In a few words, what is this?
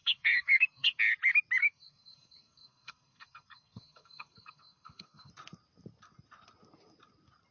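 songbird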